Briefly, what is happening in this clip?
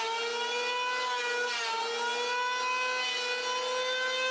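Corded electric circular saw running at speed and cutting a notch in a small wooden block, its whine dipping in pitch briefly several times as the blade bites into the wood.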